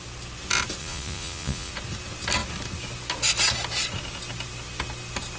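Scattered light clicks and rubbing from a plastic model-kit fuselage part being handled, the sharpest click about halfway through, over a steady low hum.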